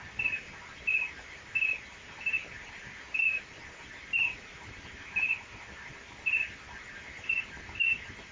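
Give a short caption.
A woman imitating a cricket with her mouth.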